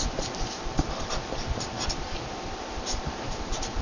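Marker pen scratching on paper in short, quick strokes as a formula is written, over a steady background hiss.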